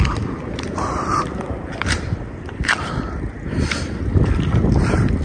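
Low wind rumble on the microphone with faint footsteps and a few small clicks as the camera is carried forward along the road.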